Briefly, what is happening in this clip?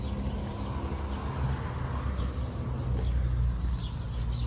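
Small birds chirping repeatedly in the trees over a steady low outdoor rumble.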